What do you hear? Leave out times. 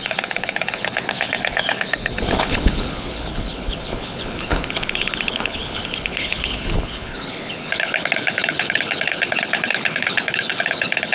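White storks clattering their bills at the nest, the rapid rattling greeting display of a pair.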